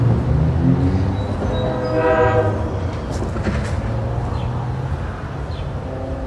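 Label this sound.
train horn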